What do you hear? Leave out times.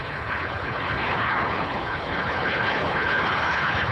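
A jet airliner's engines passing by on the runway.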